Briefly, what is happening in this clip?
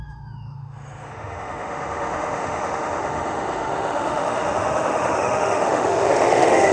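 Handmade radio-controlled model truck running.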